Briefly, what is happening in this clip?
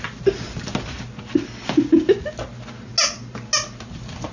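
Small dachshund playing with a toy: low, short grunting sounds.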